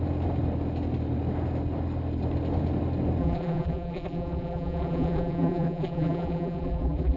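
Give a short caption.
BMW motorcycle engine running steadily as the bike rides a rough, rocky dirt track, heard from a camera on the bike with wind and the clatter of the machine over stones.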